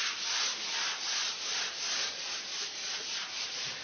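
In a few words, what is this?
whiteboard eraser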